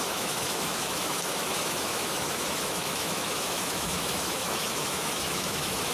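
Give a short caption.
Steady rain falling: an even, unbroken hiss of drops hitting surfaces.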